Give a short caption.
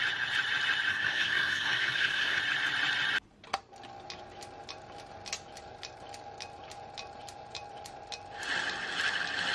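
Metal lathe turning a white oak blank, the tool bit cutting the spinning wood with a loud, steady hissing squeal.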